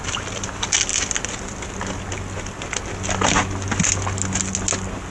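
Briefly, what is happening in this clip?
Desert bighorn sheep drinking from a shallow rock pool.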